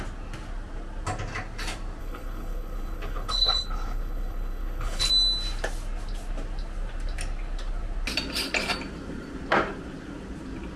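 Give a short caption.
Dishes and kitchen utensils being handled.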